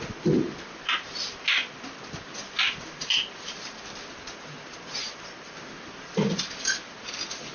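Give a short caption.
Crockery being handled on a tea tray: a run of light, irregular clinks of cups, saucers and a pitcher.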